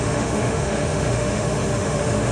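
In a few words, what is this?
machining center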